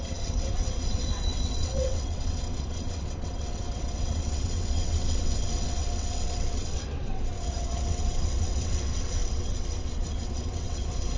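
Volvo B7TL double-decker bus under way, heard on board: a steady low rumble from its six-cylinder engine, with the hoover-like whine of the cooling fan. A whine from the Voith automatic gearbox dips in pitch about three-quarters of the way through and then comes back up.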